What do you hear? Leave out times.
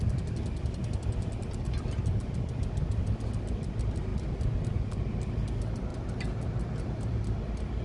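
A steady low mechanical hum with a fast, even ticking over it, like a small machine running.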